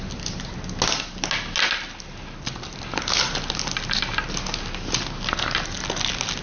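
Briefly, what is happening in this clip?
Plastic shrink-wrap on a sealed box of trading cards being torn and peeled off by hand, crinkling and crackling. A few separate clicks come first.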